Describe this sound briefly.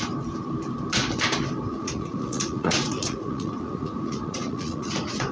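Tarot cards being handled on a table.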